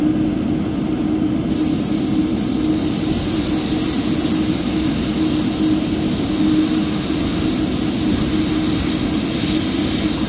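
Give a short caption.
Airbrush compressor motor starting up.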